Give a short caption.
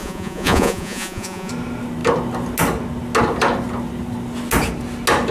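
Hand tools working the parking brake cable clevis, pin and lock nuts on a 1949 Chevy 3100 truck.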